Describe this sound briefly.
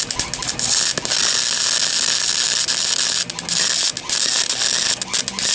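MIG welder arc crackling steadily as a bead is run around a sleeved exhaust-pipe joint.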